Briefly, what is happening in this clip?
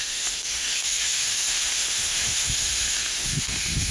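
Perch frying in vegetable oil in a skillet over a campfire: a steady sizzle with scattered sharp pops.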